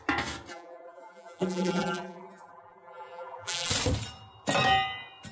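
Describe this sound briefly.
Small metal ash shovel scraping and clanking against a metal ash bucket and the wood stove's firebox as ash is scooped out and tipped into the bucket.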